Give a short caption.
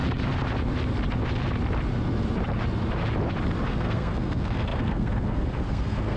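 KTM 250 Duke's single-cylinder engine running at road speed under heavy wind rush on the microphone.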